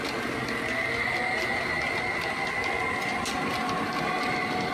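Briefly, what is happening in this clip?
Model London Underground S Stock train running past at close range.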